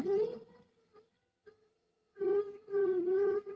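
A high, voice-like call: one note slides up and is held briefly, then after a pause a longer note is held at the same pitch with a slight wobble.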